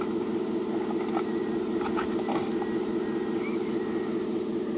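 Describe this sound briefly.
RC excavator's electric motors whirring steadily while its bucket scrapes through dirt and stones.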